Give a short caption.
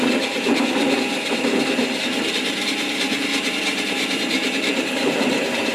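A blunt scriber scratching on the steel of a truck's spring hanger box in short, irregular strokes.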